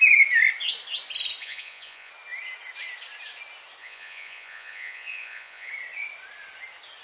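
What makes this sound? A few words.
bird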